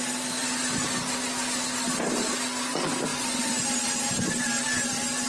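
A small electric power tool running steadily on wood, with a few sharp knocks in the middle.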